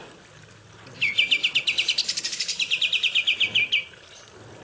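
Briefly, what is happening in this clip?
Kapas tembak (a bulbul) singing.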